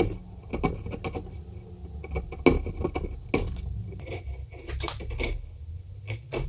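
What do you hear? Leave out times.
Steel chisel cutting in the mortise of a quartersawn beech plane body: a long irregular string of sharp clicks and taps as the edge bites and levers out chips, with scraping paring cuts.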